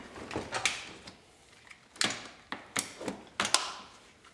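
Irregular knocks and clicks, about a dozen of them, as a car battery's plastic case is lowered into its tray and bumps and settles against the tray and surrounding plastic trim.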